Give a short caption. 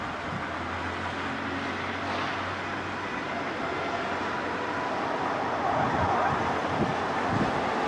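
Steady outdoor rumble of vehicle engines and traffic noise.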